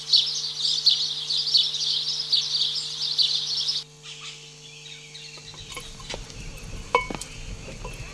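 Dense, high chorus of birds chirping that cuts off abruptly about four seconds in, leaving a quieter outdoor ambience with a low rumble and scattered faint clicks and knocks.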